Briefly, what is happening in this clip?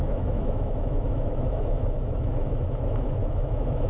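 Steady low rumble of an engineless soapbox kart rolling downhill on tarmac, picked up by a camera mounted on the kart so that the wheel and chassis vibration dominates.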